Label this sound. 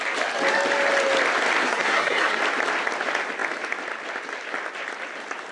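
applause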